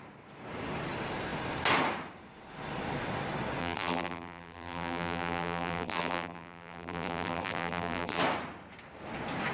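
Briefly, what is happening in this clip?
Motorized target carrier running as it brings a paper target back up the range lane.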